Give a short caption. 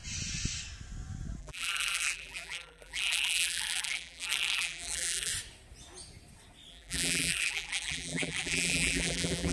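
Parrots squawking.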